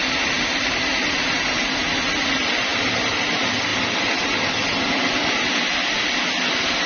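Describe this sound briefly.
Band sawmill running with a steady, even whir that does not break or change.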